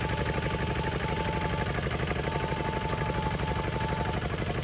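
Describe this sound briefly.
Single-cylinder diesel engine of a two-wheel walking tractor running steadily while it pulls a trailer along, a fast, even chugging.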